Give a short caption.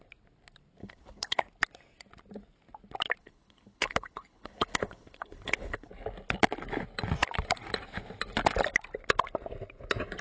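Water sloshing and slapping against a boat's hull in many irregular splashes, with no steady engine tone.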